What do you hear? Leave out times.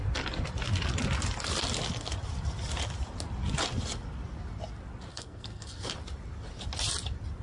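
Plastic bag of potting mix crinkling and crunching as the mix is poured out and the bag handled, a scatter of sharp crackles of varying loudness. A low wind rumble on the microphone lies underneath.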